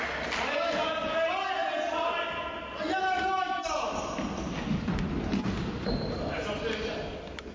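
Futsal players shouting to each other in an echoing sports hall, with the thud of the ball being kicked and bouncing on the wooden floor. The long calls fill the first half; knocks of the ball come through the second half.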